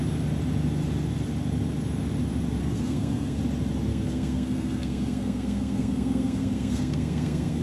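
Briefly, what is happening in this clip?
Alexander Dennis Enviro300 single-deck bus heard from inside on the move: the diesel engine running under load with a high whine over it, the "hoover" sound, and the cabin rattling.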